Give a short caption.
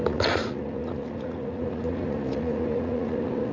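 Bubblegum being chewed over a steady low hum.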